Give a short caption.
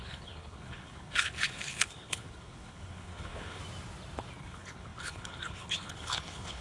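Crisp cracking and crunching of a raw Japanese knotweed stalk as it is peeled by hand and chewed.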